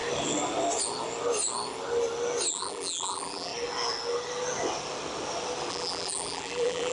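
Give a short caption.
Electric angle grinder with a wire wheel running against welded steel, cleaning up the weld on a kickstand mount. Its steady whine dips and recovers several times as the wheel is pressed into the metal, over a scratchy brushing noise.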